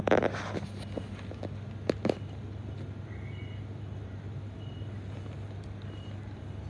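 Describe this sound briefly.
Steady low hum of a stopped Queensland Rail SMU 220 series electric suburban train, heard from inside the carriage with the doors open.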